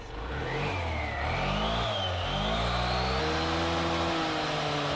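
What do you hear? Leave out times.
Yamaha NMAX scooter engine being revved with the CVT cover off, so the belt and pulleys spin in the open.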